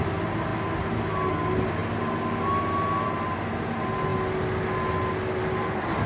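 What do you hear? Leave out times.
Johnston RS655 street sweeper on a 2020 Freightliner M2 106 truck chassis running as it moves slowly: a steady mechanical drone with held whining tones on top.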